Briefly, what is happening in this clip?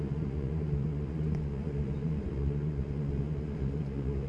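Steady low drone of an airliner cabin in flight: engine and airflow noise, heavy at the low end with an even hum inside it, unchanging throughout.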